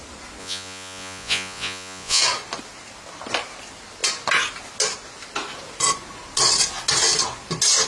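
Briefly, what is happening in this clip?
A metal spoon clinking and scraping against metal cookware.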